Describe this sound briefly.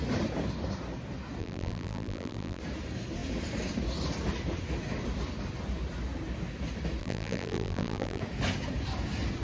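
Freight train of boxcars rolling past close by: a steady rumble of steel wheels on rail, with scattered clacks and knocks as the cars go over the rail joints.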